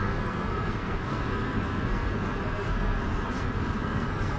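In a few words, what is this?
background noise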